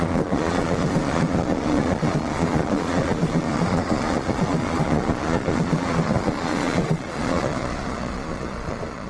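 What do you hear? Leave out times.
Irish Rail 29000 class diesel multiple unit passing through a station without stopping.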